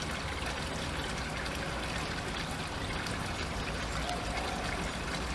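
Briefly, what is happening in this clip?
Steady trickle of running water into a fish pond.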